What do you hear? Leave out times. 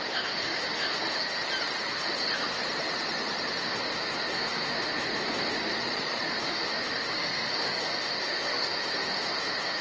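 Evening chorus of insects: a steady shrill trilling at two pitches with a rapid high-pitched pulsing above it, over a constant hiss. A few faint short chirps stand out here and there.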